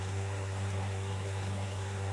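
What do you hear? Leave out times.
White 2-135 Field Boss tractor's V8 diesel engine running steadily at an even speed as the tractor drives, with a brief dip in level late on.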